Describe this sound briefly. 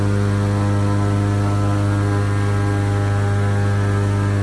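Airboat's engine and air propeller running at a steady pace: a loud, constant drone with a strong low hum.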